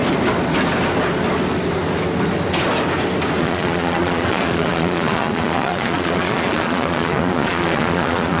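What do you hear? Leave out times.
Demolition machinery running steadily, a diesel engine with continual clanking and clattering of metal and rubble.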